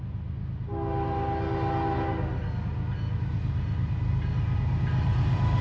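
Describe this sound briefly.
Norfolk Southern diesel freight train at a grade crossing: two horn blasts.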